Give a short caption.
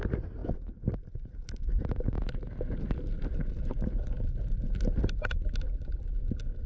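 Water sloshing and gurgling around a small boat at sea, over a steady low rumble.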